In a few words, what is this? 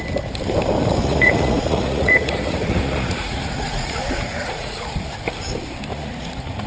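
RC car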